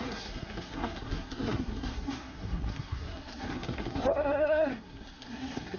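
Mountain bike rattling and clattering as it rolls over a rough trail, with wind rumble on the microphone. About four seconds in comes one short wavering call lasting under a second.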